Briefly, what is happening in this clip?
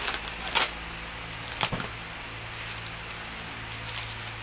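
A cardboard courier box being handled and turned over.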